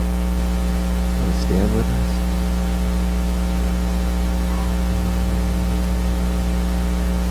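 Steady electrical mains hum with a ladder of evenly spaced overtones, from the amplified sound system, with one brief faint sound about one and a half seconds in.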